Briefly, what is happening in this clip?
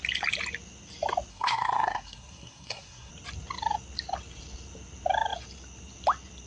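Raccoons wading and pawing in the shallow water of a bird bath.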